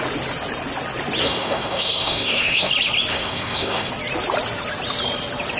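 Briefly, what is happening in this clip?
Jungle river ambience: a steady high-pitched insect drone with birds chirping and calling at irregular intervals over water babbling in a stream.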